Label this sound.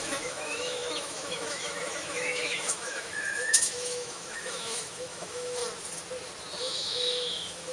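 insect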